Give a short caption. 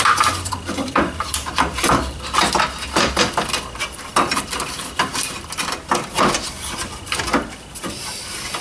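Irregular plastic clicks, knocks and light rattles of a Civic A/C condenser fan and its plastic shroud being worked down into place behind the radiator, bumping as its mounting feet are guided into their holes.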